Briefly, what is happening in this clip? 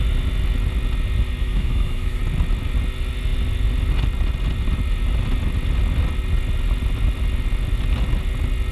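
Ultralight aircraft's engine and propeller running steadily in cruising flight, at a constant, unchanging pitch, heard from the open cockpit with a heavy low rumble of wind on the microphone.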